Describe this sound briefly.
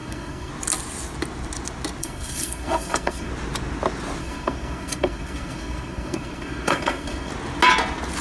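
Metal cookie tin being opened by hand: scattered small metallic clicks and taps.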